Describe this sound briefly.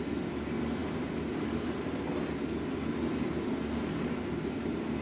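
A steady machine drone that holds an even level throughout.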